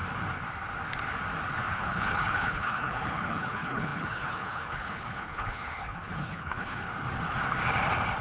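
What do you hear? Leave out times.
Inline speed skate wheels rolling fast on an asphalt path, a steady rolling noise with wind buffeting the microphone.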